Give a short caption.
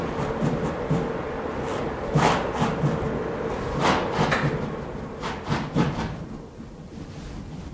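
Steady hum of a garage heater.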